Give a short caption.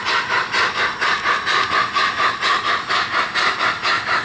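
Steam locomotive sound from an ESU LokSound V5 micro decoder in a Roco model of DR class 93 tank engine 93 822: a steady, rhythmic beat of exhaust chuffs over a continuous steam hiss as the engine runs with its train.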